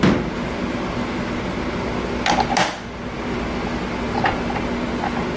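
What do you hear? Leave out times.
Steel tool holders knocking and clanking as they are lifted off and set onto a lathe's quick-change tool post. There are a few scattered knocks.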